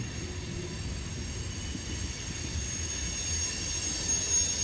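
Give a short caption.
Coal train's hopper cars rolling across a steel trestle: a steady low rumble with wheel squeal in high ringing tones.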